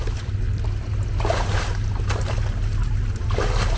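Muddy water splashing and sloshing in several short surges as someone wades through a flooded rut and drags a tangle of branches through it, over a steady low engine rumble from an idling off-road vehicle.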